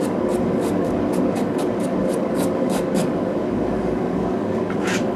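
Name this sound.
pastel pencil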